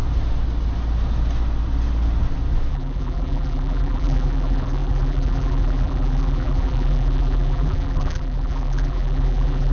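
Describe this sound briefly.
Inside the cab of a camper van with a Ford 2.0 diesel engine, driving at a steady pace: a continuous low engine and road rumble.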